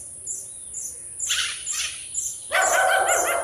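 Birds calling: a short raspy call near the middle and a longer, louder call in the last second, over a faint high-pitched insect trill that pulses about four times a second.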